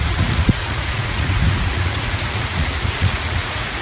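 Water dripping and spattering off wet travertine rock, a steady rain-like patter with a few sharper drips, over a low, uneven rumble.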